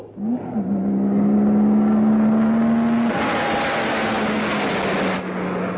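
Car engine running at a steady pitch, with a loud rushing noise from about three and a half to five and a half seconds in.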